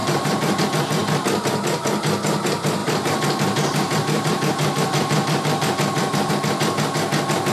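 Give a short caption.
CNY E900 computerized embroidery machine stitching a design: a fast, even needle rhythm over the steady hum of its motor.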